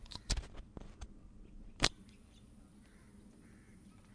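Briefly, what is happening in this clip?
Clicks and knocks of a hand handling the model plane's onboard camera.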